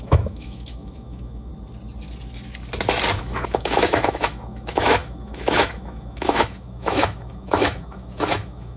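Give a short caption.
Kitchen food preparation: a few scattered cutting strokes and a single knock.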